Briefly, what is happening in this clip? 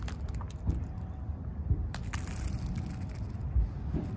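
Gravel crunching and shifting under a young horse's hooves and a handler's boots, with irregular thumps and a few short crackling rustles over a low outdoor rumble.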